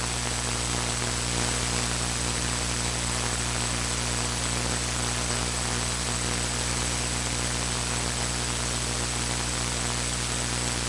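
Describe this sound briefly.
Steady electrical mains hum with static hiss and a thin high-pitched whine, unchanging throughout: noise from a faulty recording audio chain, with no speech.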